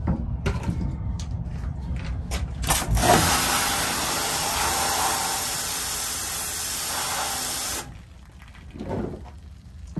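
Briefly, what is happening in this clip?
Pressure washer wand spraying a carpeted car floor mat.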